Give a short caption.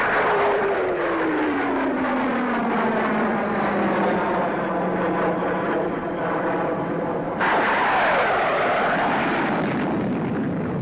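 Supermarine 510 jet fighter's turbojet flying past in a few passes, with loud jet noise and sudden cuts between shots.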